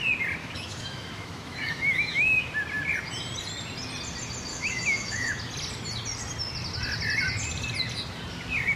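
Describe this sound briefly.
A chorus of many small songbirds chirping and whistling at once, dense and unbroken.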